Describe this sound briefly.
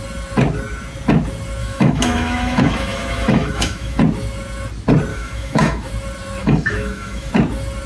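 Epson inkjet printer set up for direct-to-garment printing, printing onto a T-shirt.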